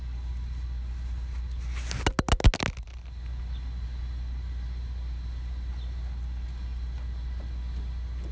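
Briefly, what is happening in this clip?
Steady low rumble.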